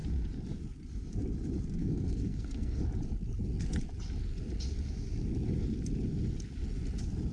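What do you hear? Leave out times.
Mountain bike riding down forest singletrack: constant wind buffeting and tyre rumble on the camera's microphone, with scattered sharp clicks and rattles.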